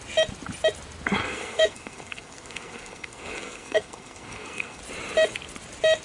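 Metal detector giving short beeps, about seven at irregular gaps, as its search coil sweeps over the ground: target signals from buried metal.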